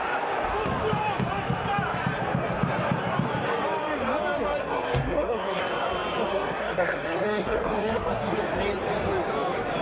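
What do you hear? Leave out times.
Rink ambience at an outdoor bandy match: many distant voices of spectators and players, with scattered knocks from sticks and ball on the ice.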